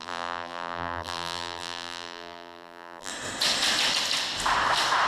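Airsoft gunfire and BB hits on plywood walls in an indoor arena: a sharp crack at the start, then a rapid run of taps and cracks from about three seconds in.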